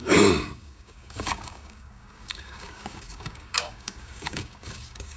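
Items being packed by hand into a cardboard box: paper packages rustling and a few sharp taps and knocks against the cardboard, with one short, louder burst of noise about half a second in.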